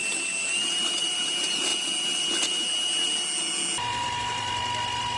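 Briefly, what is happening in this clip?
Electric hand mixer running with its beaters whisking egg whites into foam in a stainless steel bowl: a steady motor whine whose pitch steps up or down a few times.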